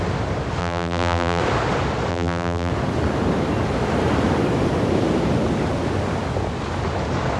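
Small waves washing onto the San Francisco Bay shore, rising and falling in swells every few seconds over a steady low rumble.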